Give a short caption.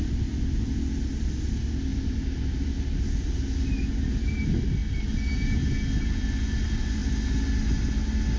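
Diesel train engine running with a steady low rumble.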